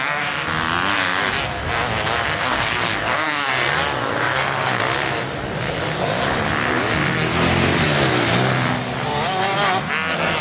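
Several motocross bikes racing, their engines revving hard, each rising and falling in pitch as they accelerate and change gear.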